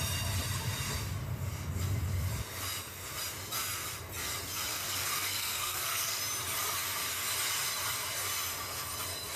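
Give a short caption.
Freight train wagons rolling past with a steady rushing rail noise and high-pitched wheel squeal.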